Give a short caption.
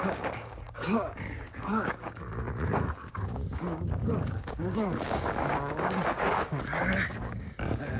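Siberian husky vocalizing during rough play-fighting: a string of short whining, grumbling calls that rise and fall in pitch, one after another.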